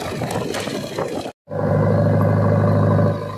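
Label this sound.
backhoe loader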